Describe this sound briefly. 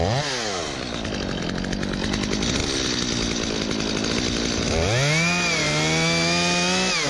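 Stihl MS 250 two-stroke chainsaw cutting through a coconut palm trunk.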